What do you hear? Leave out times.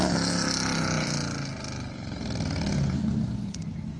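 Harley-Davidson V-twin motorcycle engine revved hard in repeated surges, pitch sweeping up and down as the bike accelerates and backs off during wheelies.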